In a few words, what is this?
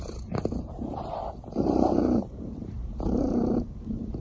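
cat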